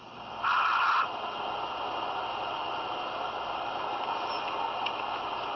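Steady hiss of an open phone line through a speakerphone during a pause in the call, with a short, louder burst of noise about a second in.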